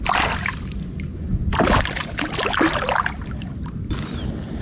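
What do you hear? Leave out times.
A small hooked fish splashing and thrashing at the water's surface as it is reeled in.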